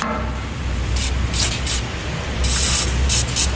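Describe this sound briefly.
Aerosol can of white lithium grease spraying in many short squirts, quick in succession, over a loud low steady hum.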